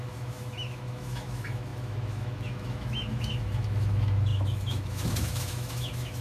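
Young chickens perched on a roost giving short, high scattered peeps, about eight in all, over a steady low hum. There is a brief rustle about four and a half seconds in.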